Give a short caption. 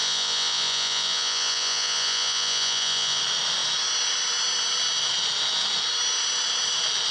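Parkside belt sander running steadily with strong high whining tones, an acacia wood knife handle pressed against the moving belt.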